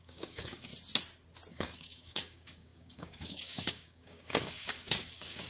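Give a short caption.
Paper seed packets being handled and shuffled: irregular crinkling rustles and light taps of paper.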